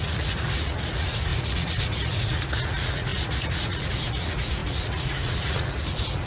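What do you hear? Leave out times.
Foam stamping sponge dabbing and rubbing ink onto cardstock and scrap paper: a faint, fast run of soft scratchy strokes, blending the ink into a smooth sponged background.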